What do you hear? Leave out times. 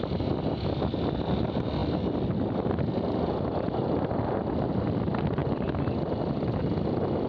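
Steady wind rushing over the microphone on a moving motorcycle, mixed with the hum of the motorcycle's engine and road noise.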